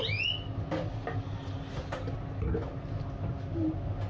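Light clicks and a soft thump as a flip-top soy sauce bottle is handled and set down after pouring, over a steady low hum. A brief high rising squeak near the start is the loudest sound.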